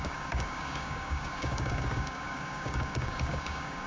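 Computer keyboard being typed on: a scattering of light key clicks, with one sharper key press about half a second in.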